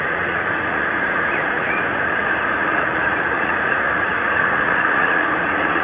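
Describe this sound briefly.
Boeing 787's jet engines running at taxi power across the airfield.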